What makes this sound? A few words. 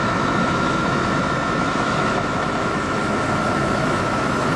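semi truck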